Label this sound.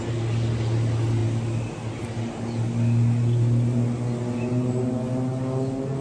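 airplane engine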